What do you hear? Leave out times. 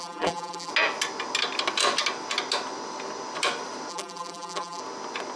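Irregular metallic clicks, clinks and knocks from hand tools working the adjusting bolts of a Scag Tiger Cat's electric blade clutch while its air gap is being set, with a few louder knocks.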